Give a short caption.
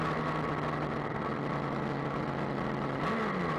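Yamaha FZ6 S2's inline-four engine running at a steady cruising speed under a dense rush of wind and road noise.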